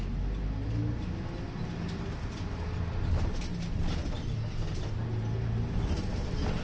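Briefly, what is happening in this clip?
Inside a route bus.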